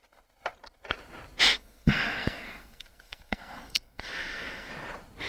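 After a second of near silence, breathing close into a headset microphone, mixed with sharp clicks and rustles as the headset is handled and adjusted.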